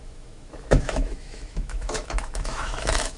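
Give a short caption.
Plastic shrink wrap crinkling and tearing as it is cut and peeled off a cardboard trading-card box, with a few sharp clicks and taps of the box between.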